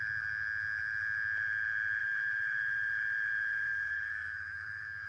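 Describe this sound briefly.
A night-calling insect trilling continuously on one steady high pitch, with a low rumble underneath.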